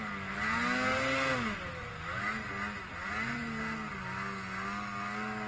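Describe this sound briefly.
Snowmobile engine pulling through deep powder. Its pitch rises and falls again and again as the throttle is worked.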